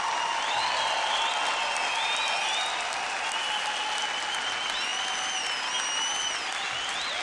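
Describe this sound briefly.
Concert audience applauding, with cheers rising over the clapping.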